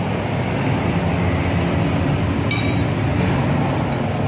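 Steady background noise of a small eatery, with one short ringing clink of tableware about two and a half seconds in.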